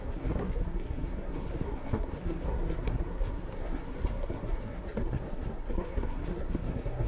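Royal Enfield motorcycle running at highway speed, its engine rumble mixed with heavy wind rush buffeting the microphone.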